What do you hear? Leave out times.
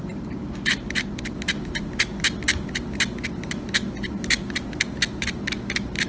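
A utility knife blade scraping graphite off a pencil lead into the nut slots of a cigar box guitar, to lubricate the slots for the strings.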